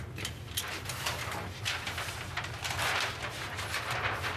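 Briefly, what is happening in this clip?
Irregular sharp cracks and clanks: scattered gunfire echoing through an indoor range, along with metal handling of an M240B machine gun as its feed cover is raised and shut on an ammunition belt.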